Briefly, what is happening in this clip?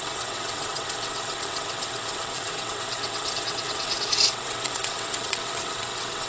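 A steady droning hum made of several held tones, with a few faint clicks.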